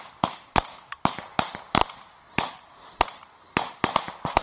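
Several rifles firing blank rounds, single shots at irregular intervals, about a dozen in all, some close and loud, others farther off.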